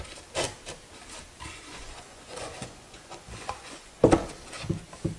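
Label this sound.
hammer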